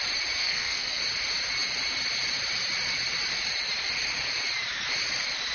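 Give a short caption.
Lama V3 electric radio-controlled helicopter in flight.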